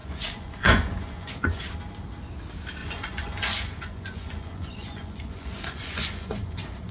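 Metal body of a Scott Bonnar Model 45 cylinder mower being turned over by hand. A sharp knock comes about half a second in, then a lighter knock and quiet clunks and rustles as it is set upright.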